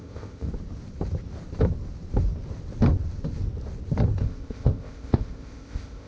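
Wind buffeting the microphone in irregular low rumbling gusts, several sharper ones in the middle.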